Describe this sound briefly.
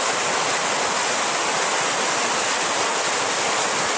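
Shallow, rocky river running over boulders and small rapids: a steady, even rush of water.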